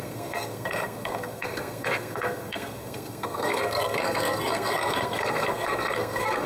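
Steel chipping hammer knocking slag off a flux-cored weld bead on steel plate: separate sharp taps over the first few seconds, then quicker scraping and chipping along the bead for the rest.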